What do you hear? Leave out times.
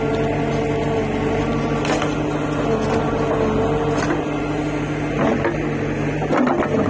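Bull backhoe loader's diesel engine running under load with a steady hydraulic whine as the rear bucket digs soil and dumps it into a trolley.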